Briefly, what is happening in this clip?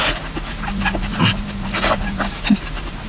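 Close-up wet mouth sounds of eating soft fatty braised pork: about a dozen short smacks and sucking noises at irregular intervals as the pieces are sucked in and chewed.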